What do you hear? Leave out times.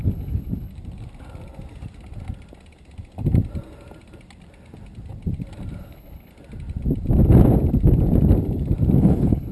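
Mountain bike ridden over a rough dirt and rock singletrack: a rumbling, rattling ride noise from the tyres and bike over bumps and stones.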